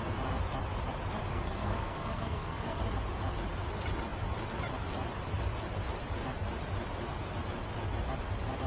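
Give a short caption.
Crickets and other insects singing in an evening chorus. First comes an evenly spaced high pulsing.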